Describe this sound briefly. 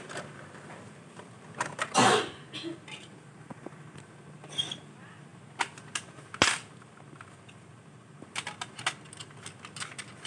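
Irregular sharp plastic clicks and knocks of a CD jewel case and video CD being handled: a disc pressed off its centre hub and the case clattering, opening and shutting.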